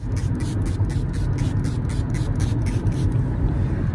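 A pump-bottle setting spray worked in a quick run of short sprays, about five a second, that stops shortly before the end. Under it is the steady low rumble of a car on the road, heard from inside the cabin.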